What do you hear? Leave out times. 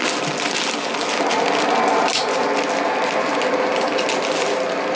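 Clear plastic wrap crinkling and rustling as hands handle it and scissors cut it open, with many sharp crackles and snips throughout.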